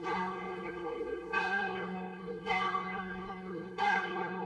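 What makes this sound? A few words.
bell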